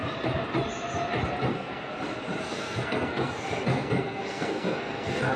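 E657 series electric multiple unit pulling out of the station, its cars rolling past close by with a rapid clatter of wheels over the rails.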